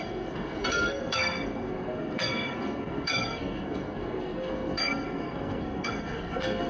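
Metal spoons clinking against soup bowls as several people eat, about ten sharp ringing clinks at an irregular pace, some in quick pairs.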